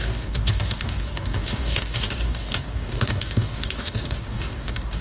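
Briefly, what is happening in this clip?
Origami paper being folded and creased by hand: faint, irregular crinkles and small clicks.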